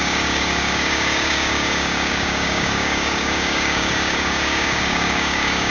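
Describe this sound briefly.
Ryobi RYi1000 inverter generator's engine running steadily with no load on it.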